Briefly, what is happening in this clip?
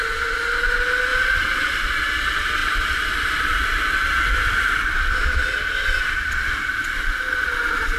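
Electric go-kart's motor whining under hard driving, the pitch of its whine rising and falling as the kart speeds up and slows through the corners, over a steady low rumble of tyres and chassis.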